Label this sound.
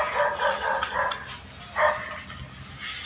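animal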